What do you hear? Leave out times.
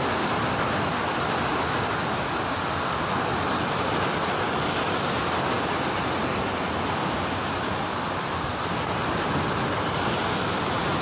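Surf breaking on a sandy beach.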